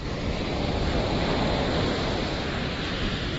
大武海濱公園, Dawu Township, Taitung County - Sound of the waves
Sound of the waves, traffic sound
Binaural recordings, Sony PCM D100+ Soundman OKM II